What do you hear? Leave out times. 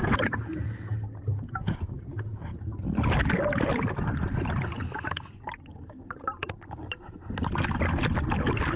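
Scuba regulator breathing heard underwater.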